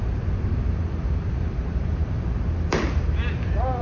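A pitched baseball hitting the catcher's leather mitt: one sharp pop about three seconds in, followed by a shouted call, over steady ballpark background noise.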